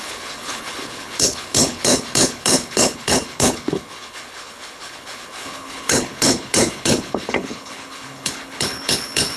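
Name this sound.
hammer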